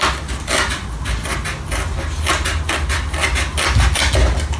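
Light scraping, rubbing and clicking of hands working at a cut-out hole in a hardboard table top with a paper honeycomb core, with a couple of dull knocks about four seconds in.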